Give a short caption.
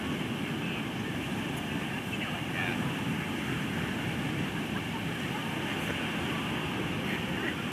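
Steady low rumble of wind on the microphone, even throughout, with faint voices in the background.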